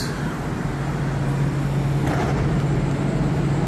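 Montreal Metro Azur train standing at the platform with a steady hum, and a short hiss about two seconds in as its sliding doors open.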